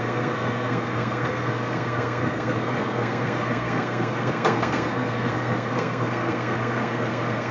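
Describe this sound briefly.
A laundry machine running with a steady, even mechanical hum.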